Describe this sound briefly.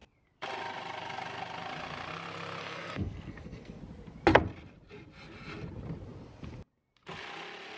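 Electric saw cutting a wooden board in a few short stretches of steady motor noise.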